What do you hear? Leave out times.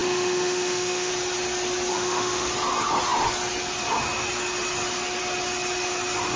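Electric blow dryer running steadily at full speed, a constant motor hum under a rush of air, blowing on a wet dog.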